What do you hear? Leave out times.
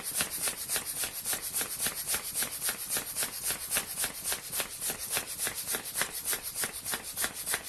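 Small hand bicycle pump worked fast, a rapid, even run of strokes with a rush of air on each, inflating a punctured mountain bike tyre.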